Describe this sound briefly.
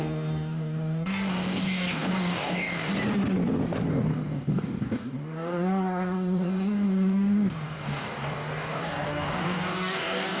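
Four-cylinder rally cars, among them a Škoda Fabia and a Subaru Impreza, passing one after another at full throttle on gravel. Engine notes hold high, step down at gear changes and rise again, over the hiss of loose gravel thrown from the tyres.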